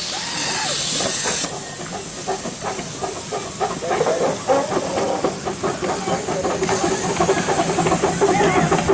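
7¼-inch-gauge miniature steam locomotive's open cylinder drain cocks hissing loudly, cutting off suddenly about one and a half seconds in. A miniature steam train then runs by with rapid clicking from wheels and exhaust, growing louder toward the end.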